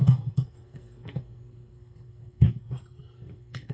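Clicks and knocks of small metal tools and air-rifle breech parts being handled while the breech screws are loosened: a quick cluster of clicks at the start, a sharper single knock about two and a half seconds in, and a few light ticks near the end.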